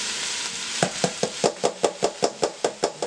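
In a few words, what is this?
frying food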